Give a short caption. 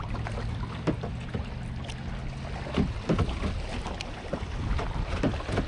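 Water sounds around a kayak on a flowing river: irregular splashes and small knocks scattered throughout, over a low rumble of wind on the microphone.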